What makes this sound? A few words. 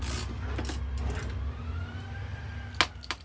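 ratchet wrench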